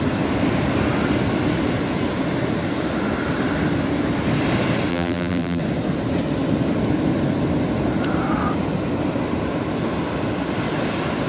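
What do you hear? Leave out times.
Large aluminium stockpot of pipi soup boiling hard over a portable gas stove: a steady rushing, bubbling noise.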